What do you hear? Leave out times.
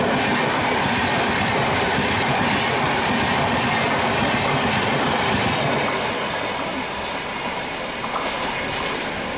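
Rajdhani Express coaches rushing past at speed.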